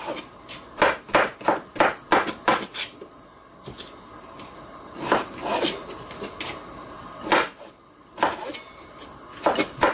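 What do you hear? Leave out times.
Kitchen knife dicing raw potatoes on a cutting board: sharp, irregular knocks of the blade striking the board, in quick runs of several strokes with short pauses between.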